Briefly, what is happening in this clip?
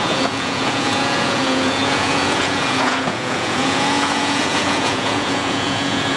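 SANY SY365C LC hydraulic excavator's diesel engine running steadily under load, its pitch dipping and recovering as the hydraulics work. The bucket tears into the roof and brick wall.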